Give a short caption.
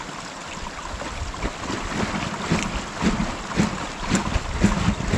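Steady rushing of a mountain stream.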